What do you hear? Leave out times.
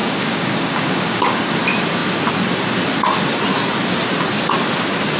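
Tennis racket strings hitting a ball in a steady baseline rally.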